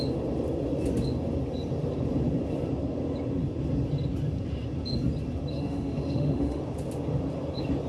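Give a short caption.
Steady running rumble of a train in motion, heard from inside a passenger carriage. Faint short high squeaks come through now and then.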